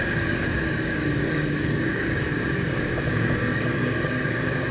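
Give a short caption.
Ducati motorcycle's engine running on the move over steady wind noise.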